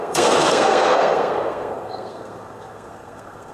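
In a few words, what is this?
pistol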